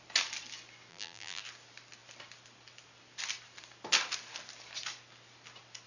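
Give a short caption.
Irregular rustling, crinkling and scuffling bursts of a kitten pouncing on and wrestling with a plush mouse toy, paws scrabbling on fabric, floor and cardboard.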